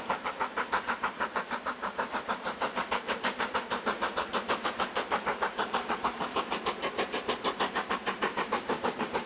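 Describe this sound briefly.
Steam locomotive approaching at the head of a passenger train. It is working hard, with a fast, even chuff of exhaust beats that grows steadily louder.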